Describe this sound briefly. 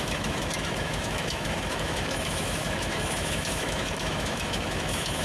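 Motor-driven wood lathe running steadily, with a fast, even machine rhythm, while a hand chisel cuts into the spinning wooden rolling-pin blank.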